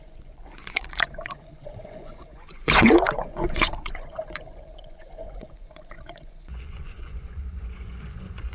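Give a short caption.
Underwater recording.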